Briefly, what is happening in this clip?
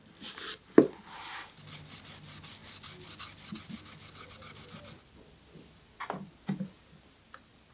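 A cloth rubbing over gold metallic leather pumps in quick, repeated strokes.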